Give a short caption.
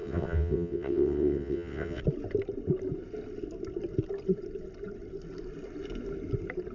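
Water sloshing and gurgling close to the microphone, with scattered small clicks and knocks.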